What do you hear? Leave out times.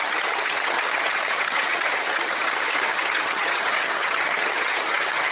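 Large audience applauding.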